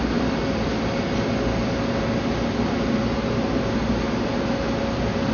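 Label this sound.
ventilation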